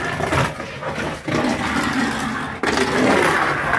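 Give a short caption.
Hot Wheels die-cast '77 Dodge Van rolling fast down a toy track, its small wheels whirring steadily with scattered clicks and knocks as it runs over the track surface.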